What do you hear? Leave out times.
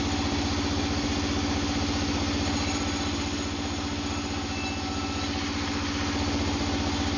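Large sawmill band saw running steadily, its motor and blade giving a constant hum with a steady tone, the loudness swelling slightly as teak boards are fed through the blade. The blade is cutting hard teak and feels blunt.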